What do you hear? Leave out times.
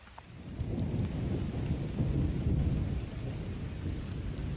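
Rain falling steadily.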